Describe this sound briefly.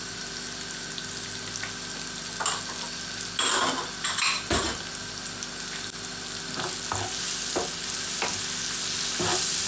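Food sizzling in hot oil in a pan while a cooking utensil stirs it, scraping and knocking against the pan.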